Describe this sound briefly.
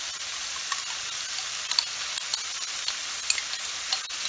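Minced meat and sliced red onion frying in a nonstick frying pan: a steady sizzle with frequent clicks and scrapes of a metal spoon stirring against the pan.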